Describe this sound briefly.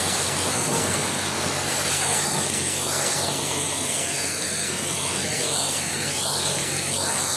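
High-pressure washer jet spraying.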